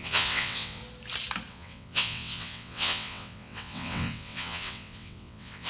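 A car's removed wiring harness in corrugated plastic conduit being dropped and shifted onto a pile on the floor. The loom and its connectors rustle and clatter in several irregular bursts, the loudest near the end.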